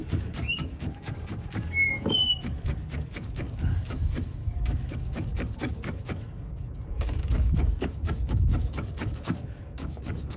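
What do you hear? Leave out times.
Gritty granules of bonsai substrate clicking and crunching as a wooden chopstick works them in around the roots in a basket pot.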